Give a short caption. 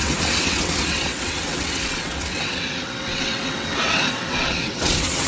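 Vacuum cleaner running steadily, its hose nozzle sucking up spilled parrot food pellets and seed debris from carpet.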